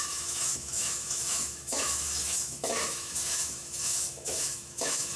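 Slotted steel ladle stirring and scraping dry vermicelli around a metal kadai as it roasts: a rustling, scratchy scrape of the brittle strands against the pan, in strokes about a second apart.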